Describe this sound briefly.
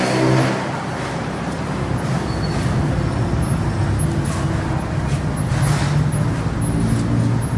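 A motor vehicle engine running steadily in the background, a low hum.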